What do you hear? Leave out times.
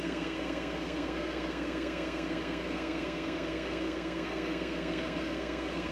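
Backhoe's diesel engine running steadily at a constant speed, with no knocks or clanks.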